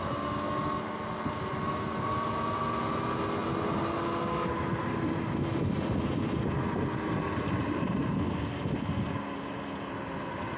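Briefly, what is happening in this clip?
Sur-Ron X electric dirt bike's motor whining, its pitch rising and falling several times as the bike speeds up and slows down, with wind buffeting the microphone.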